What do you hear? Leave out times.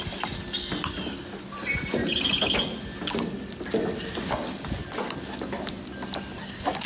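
Scattered light knocks and clicks as a rope is handled along a wooden dugout canoe moored against a dock.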